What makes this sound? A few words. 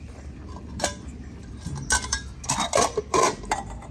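water pouring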